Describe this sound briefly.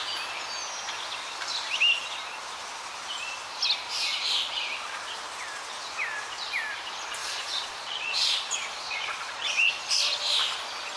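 Birds chirping outdoors: many short high calls and quick falling notes come and go over a steady background hiss.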